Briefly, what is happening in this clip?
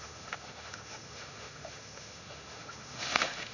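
A small canal trickling under a steady low hum, with scattered clicks and rustles as bait is handled from a plastic packet onto a metal plate.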